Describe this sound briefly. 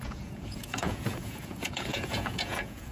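Metal clicks and clinks of a Petzl Rig rope descender and its carabiners being unclipped and handled on a rope, irregular and scattered, a few sharper than the rest.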